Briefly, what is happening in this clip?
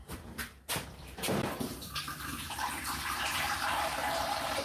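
Condensed water trickling and dripping in an Indesit IDC8T3 condenser tumble dryer, falling into the open slot where the water container has been pulled out.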